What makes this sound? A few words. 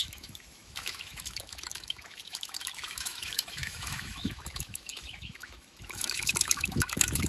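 fish splashing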